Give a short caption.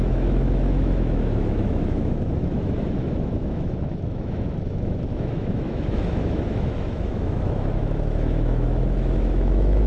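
Model airplane's motor and propeller heard from an onboard camera, running hard with a strong low wind rumble on the microphone.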